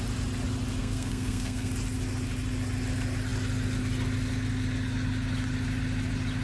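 Boat engine running steadily on the river, a low, even drone.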